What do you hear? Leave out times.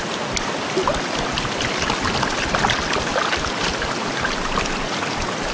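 A dense shoal of fish thrashing at the water's surface in a feeding frenzy: continuous churning and splashing, dotted with many small sharp splashes.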